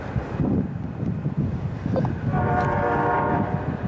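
A locomotive air horn, most likely on the Amtrak California Zephyr's GE P42DC, sounds one chord blast of about a second, starting about two and a half seconds in. Before it there is low rumble and wind noise.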